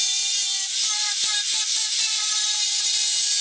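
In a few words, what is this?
angle grinder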